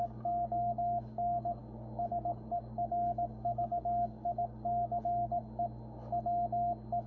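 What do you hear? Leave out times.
Machine-sent Morse code from W1AW, the ARRL headquarters station, received on the 80-metre band through a Yaesu FTdx10 transceiver. It is heard as a strong, clean, even-paced on-off beep over a low hiss of band noise, with the slow AGC set and the signal well centred, good enough for the radio's decoder to read.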